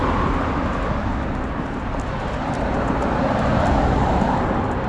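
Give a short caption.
Road traffic passing on the street.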